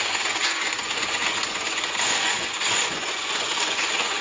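Corded reciprocating saw with a carbide-tipped blade running steadily as it cuts through the copper tube bends and metal end plate of an air-conditioner coil.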